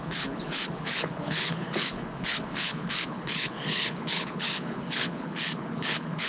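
Aerosol can of grease-and-wax remover sprayed in short squirts, a quick hiss about two to three times a second.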